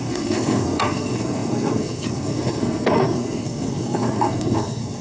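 Chicken pieces sizzling on a barbecue grill grate, with two sharp clicks, about a second in and again about three seconds in.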